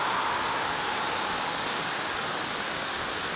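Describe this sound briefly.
Steady, loud rush of airflow and engine noise picked up by a camera riding on an aircraft's wing in flight.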